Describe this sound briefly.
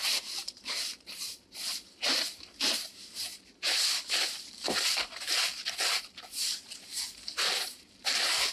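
Twig broom sweeping dry leaves across wooden steps in quick brushing strokes. Later, dry leaves rustle and crunch as they are scooped up by hand and stuffed into a plastic bag.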